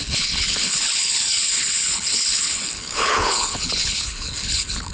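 Daiwa Fuego 3000 LT spinning reel being cranked to bring in a hooked fish on a bent rod, over a steady low rumble of wind on the microphone. A short rush of noise comes a little over three seconds in.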